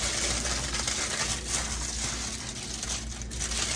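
Aluminium foil and banana leaf crinkling and rustling as they are handled with masa and shredded chicken on top, a steady run of small crackles.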